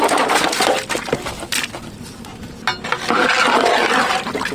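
Large pieces of boiled beef going into a big pot of boiling masala stock: splashing and bubbling with a few sharp knocks, and busier stirring and sloshing in the second half.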